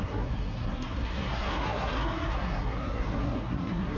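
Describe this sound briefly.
Street traffic heard from a moving bicycle: a steady low rush of wind and road noise on the microphone, with car engines passing.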